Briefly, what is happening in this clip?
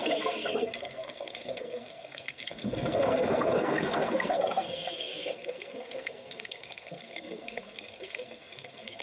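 A scuba diver breathing through a regulator underwater.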